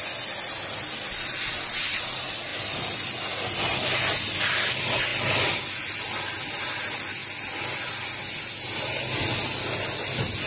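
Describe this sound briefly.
Steam jet from a shoe-cleaning steamer's hose nozzle hissing loudly as it is played over a shoe.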